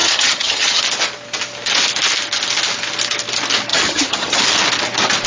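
Gift wrapping paper being torn and crinkled by hand: a rapid, irregular run of crackling rustles with a brief lull about a second in.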